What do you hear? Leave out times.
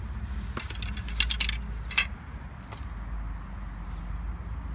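Metal-tipped frame poles of a golf practice net clicking and clinking as they are handled. Under them a motor vehicle engine runs steadily.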